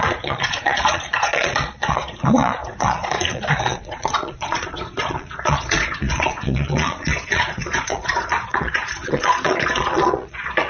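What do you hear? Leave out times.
English bulldog eating raw sardines: wet, irregular chewing and smacking, with many short clicks of jaw and mouth.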